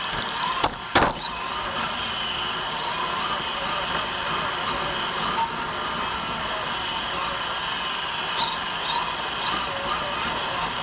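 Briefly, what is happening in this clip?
Onboard sound of a Team Associated TC5 1/10 electric touring car racing: the motor and drivetrain whine rises in pitch again and again as it accelerates out of corners, over a constant hiss of tyre and gear noise.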